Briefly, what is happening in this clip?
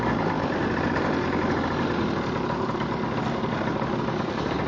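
Yamaha BWS scooter's two-stroke engine running.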